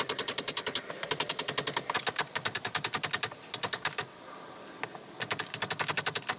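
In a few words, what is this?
hatchet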